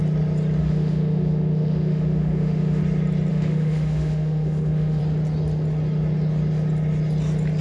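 Steady machine hum at one constant low pitch, with a brief hissing rush near the end.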